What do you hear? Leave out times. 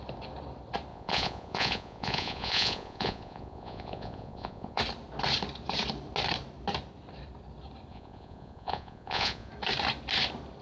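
Keepers of the Light oracle cards being shuffled by hand, overhand, the cards snapping against each other in quick runs of clicks, with short pauses between runs.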